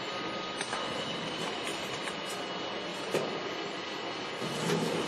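Steady machinery running noise, an even whir with a few faint steady whines. There is a single knock about three and a half seconds in, and near the end a rattle and scrape of a lathe's sheet-metal chip pan being slid out.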